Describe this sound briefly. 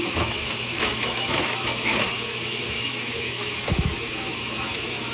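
Small toiletry items being handled.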